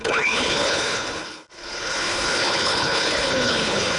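Electric hand mixer beating softened cream cheese in a glass bowl. The motor whines up to speed, cuts out for a moment about halfway, then runs steadily again.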